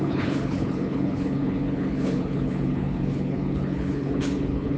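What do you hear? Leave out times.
A steady low mechanical hum of several fixed pitches, with a few faint clicks.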